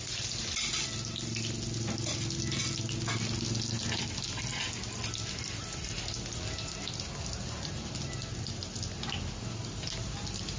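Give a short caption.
Whole spices (cinnamon stick, star anise, cumin, fennel and coriander seeds) sizzling in hot oil in a wok.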